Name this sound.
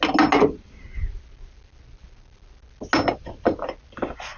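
handling noise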